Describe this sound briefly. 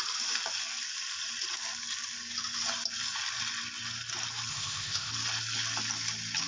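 Crabs sizzling in sauce in a hot wok, with a metal spatula scraping and knocking against the wok as they are stirred and turned.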